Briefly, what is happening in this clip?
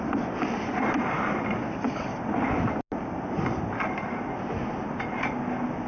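Sewer inspection camera's push cable being fed down the line by hand, with irregular clicks, knocks and short squeaks as the rod and camera head advance through the pipe.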